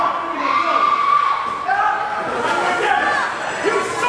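Wrestling crowd in a hall shouting and calling out, with several high-pitched voices drawn out over the background crowd noise.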